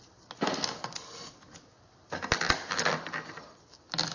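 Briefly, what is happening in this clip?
Irregular metal clinks, scrapes and knocks as steel socket-head bolts are picked up off a plastic tray and threaded by hand and with an Allen key into the back of a Hardinge Sjogren collet chuck, which shifts on the tray as it is handled.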